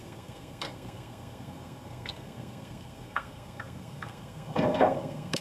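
Small scattered clicks and ticks of wires and plastic connectors being handled. About four and a half seconds in comes a louder short rattle, then a sharp click, as a hand tool is picked up.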